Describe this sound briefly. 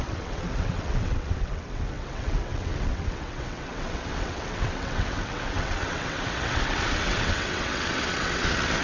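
Wind buffeting the microphone in uneven gusts over a steady rush of water.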